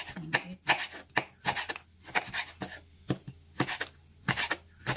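Kitchen knife slicing red chili peppers on a wooden cutting board, the blade knocking the board in a quick, uneven run of about three cuts a second.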